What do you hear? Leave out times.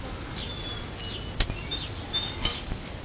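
A few sharp metallic clicks and clinks from hands and tools working at the rear brake during brake bleeding, with small birds chirping over and over in the background.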